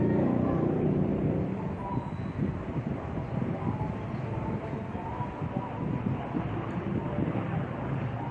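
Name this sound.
rumble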